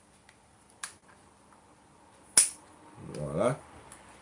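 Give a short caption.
Cutters snipping the excess legs of a freshly installed coil's wire on a rebuildable dripping atomizer deck: a faint click.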